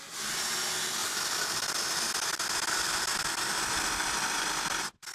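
Cordless drill boring into a snapped-off screw in a lawnmower's blade mount, drilling out the broken screw so it can be extracted. It runs steadily for about five seconds, then stops.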